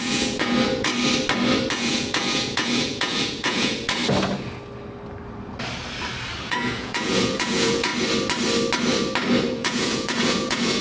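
Hammer striking the front steering knuckle of a BMW E36 to knock a stuck outer tie rod end out of it: a steady run of ringing metal blows, about two to three a second, with a pause of about two seconds midway.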